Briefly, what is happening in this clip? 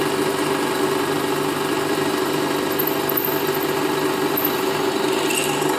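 Pillar drilling machine running steadily, its motor and spindle humming as the drill bit is fed into a metal workpiece.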